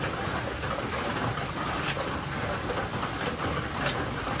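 Steady rain falling, with a few sharp ticks about one and a half seconds in and again near the end.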